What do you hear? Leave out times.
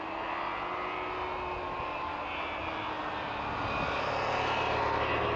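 A motorcycle engine climbing the mountain road, its pitch rising and dropping with the gear changes and throttle, growing louder as it approaches.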